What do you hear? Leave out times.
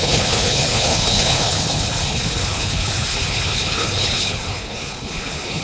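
An F-35's single Pratt & Whitney F135 turbofan running as the jet taxis past: a loud, steady jet noise with a high whine on top.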